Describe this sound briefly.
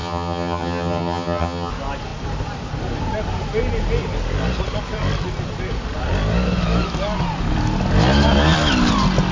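Trials motorcycle engines running and revving as riders climb a rocky stream section, the pitch rising and falling several times.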